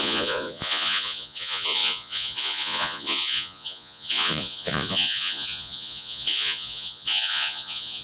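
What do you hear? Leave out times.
A metal spatula scraping and clanking against a wok as vegetables are stir-fried, over a steady sizzle of frying.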